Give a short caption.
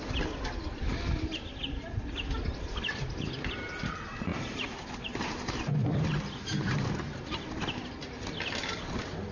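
Light metallic clicks and knocks of a wire bird-cage trap as its door is handled and set, with small birds chirping in the background.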